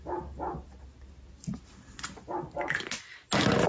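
A dog barking outdoors, faint and muffled, two short barks early on, at a rabbit crossing the yard. A few light clicks follow, then a loud rustle of packaging being handled near the end.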